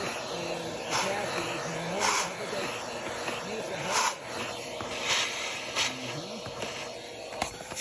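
Upright vacuum cleaner running with a steady whine and rush of suction through its hose and attachment tool, as the nozzle works over a car's plastic centre console. Sharp clacks come every second or so as the tool knocks against the plastic. It gets quieter about eight seconds in.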